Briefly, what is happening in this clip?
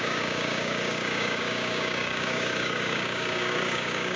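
Small engine of a walk-behind sugarcane cutting machine running steadily at an even pitch.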